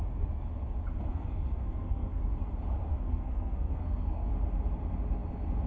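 DFB-class diesel-electric locomotive approaching at the head of a passenger train, giving a steady low rumble.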